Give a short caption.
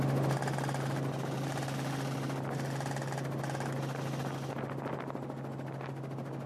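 Helicopter in flight heard from inside the cabin: a steady low drone of rotor and engine, under a rushing noise that rises and falls.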